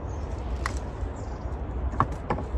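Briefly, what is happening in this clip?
Sunburst squash being picked from a raised bed into a plastic crate: a handful of short sharp clicks and light knocks spread through, with faint bird chirps over a low steady rumble.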